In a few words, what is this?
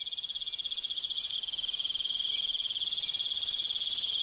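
insects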